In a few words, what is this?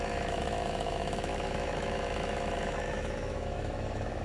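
chainsaw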